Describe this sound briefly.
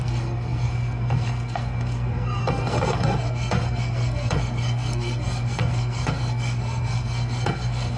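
A wooden spoon stirring pumpkin seeds in a metal frying pan.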